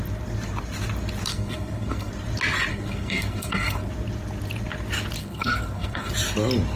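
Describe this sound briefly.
Metal spoon and fork clinking and scraping against plates during a meal: scattered sharp clicks at irregular intervals over a steady low hum.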